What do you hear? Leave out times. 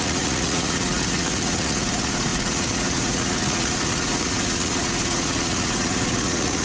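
The Packard Merlin V-1650-7 V12 of a P-51D Mustang running on the ground before takeoff, heard from inside the cockpit.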